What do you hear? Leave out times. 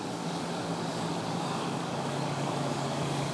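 Road traffic.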